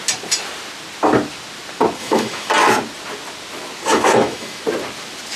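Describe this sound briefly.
A series of short wooden knocks and rubbing scrapes, irregularly spaced.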